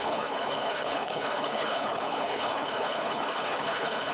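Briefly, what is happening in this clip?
Tractor engine running steadily under load, driving a Kobashi rotary tiller that churns through the soil, a constant dense mechanical drone with low engine tones that swell and fade now and then.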